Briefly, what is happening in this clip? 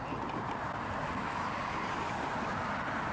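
Road traffic passing steadily.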